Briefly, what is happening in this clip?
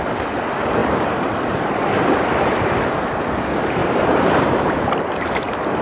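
Small sea waves washing and slapping in shallow water.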